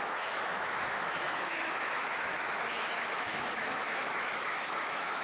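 Steady, applause-like clatter of many table tennis balls being struck and bouncing on the many tables of a busy tournament hall, merging into one continuous noise.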